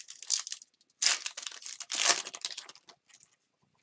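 Foil wrapper of a hockey card pack crinkling and tearing as it is opened by hand, in a few rough bursts over about three seconds.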